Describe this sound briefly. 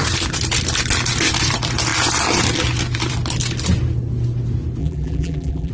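Plastic wrapper of a Mosaic football trading-card cello pack being torn open and crinkled.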